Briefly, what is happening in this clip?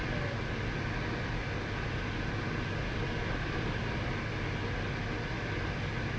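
Steady rush of airflow inside a sailplane's cockpit in flight. The variometer beeps a pulsed tone that glides up and down in pitch, signalling lift.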